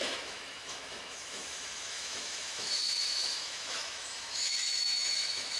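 Railway wheels squealing on the rails as a train rolls slowly through station pointwork. Two sharp knocks at the very start, then high, ringing squeals come in bursts from about two and a half seconds in.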